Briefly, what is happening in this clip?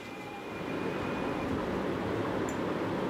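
Whole spices frying in hot oil in an aluminium pressure cooker on a gas burner: a steady, low sizzle and hiss while the tempering cooks.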